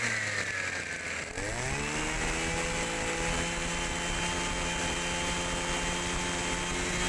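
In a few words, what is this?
brush cutter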